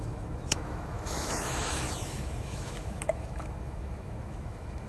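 Low steady wind rumble on the microphone, with a few faint clicks and a short swell of hiss about one and a half seconds in.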